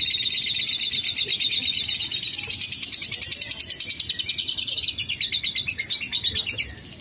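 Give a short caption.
Lovebird giving a long ngekek.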